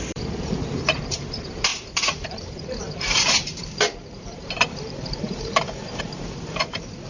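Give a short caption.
Irregular sharp metallic clicks and clinks of hand tools, a spanner and a socket bar, working the nuts of a truck's leaf-spring suspension.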